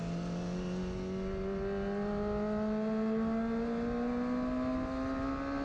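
Kawasaki ZX-25R's inline-four engine pulling up through the revs in one gear through an aftermarket 'ayam geprek' exhaust with a dB killer fitted. The pitch rises smoothly and steadily, then falls away right at the end.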